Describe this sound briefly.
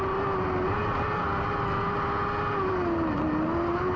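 Semog Bravo sprint buggy's engine held at high revs on gravel, first heard from the roadside as the car slides past.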